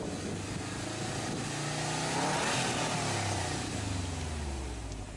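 Exhaust note of a Subaru Impreza WRX STI A-Line's 2.5-litre turbocharged flat-four (EJ25) at the quad tailpipes as it is revved in neutral. The revs climb steadily for about three seconds, then fall back to idle over the next two and a half.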